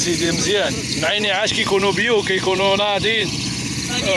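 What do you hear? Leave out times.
Intermittent talking over a steady low engine hum that runs without a break.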